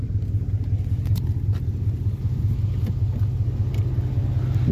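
A 2001 GMC Yukon's Vortec 5.3 V8 idling steadily as a low, even hum, with a few faint clicks over it.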